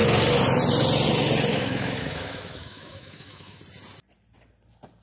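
Small go-kart driving past over dirt and gravel, loud at first and fading as it moves away, then cut off abruptly near the end, followed by a few faint knocks.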